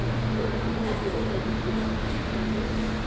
Traffic Sound, Walking through the market